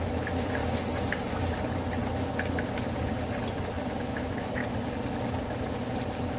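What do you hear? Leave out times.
Chicken simmering in its own juices in a pot: a steady bubbling hiss with scattered small pops, over a low steady hum.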